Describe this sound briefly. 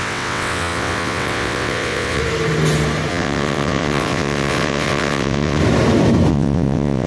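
A large vehicle drives along a rain-wet street, its tyre hiss and engine growing steadily louder as it approaches.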